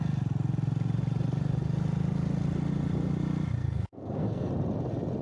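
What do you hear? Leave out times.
Motorcycle engine running at a steady note while being ridden.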